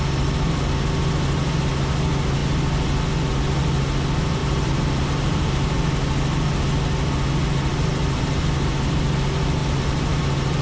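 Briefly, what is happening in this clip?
Helicopter running steadily in flight: a constant loud low drone with steady higher tones over a dense hiss of engine and rotor noise.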